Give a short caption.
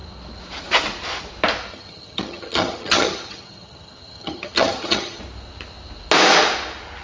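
Hand pop-rivet gun being squeezed inside a steel ammo can, a run of sharp clicks and snaps as rivets are set to fasten stainless mesh over the cut holes.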